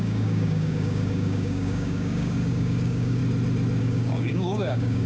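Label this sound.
car engine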